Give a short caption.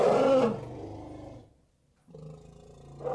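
African elephants calling.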